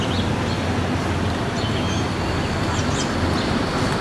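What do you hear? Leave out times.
Outdoor ambience.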